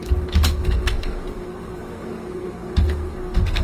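Typing on a computer keyboard: a quick run of keystrokes for about a second, then a pause, then a few more keystrokes near the end.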